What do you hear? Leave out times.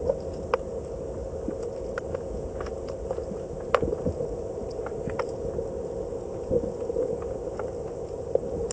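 Underwater ambience in the sea.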